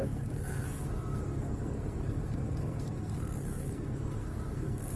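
Boat motor idling: a steady low rumble.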